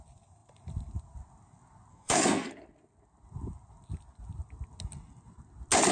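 Two single rifle shots from a newly built AR-15-style rifle, about three and a half seconds apart, each with a short echoing tail.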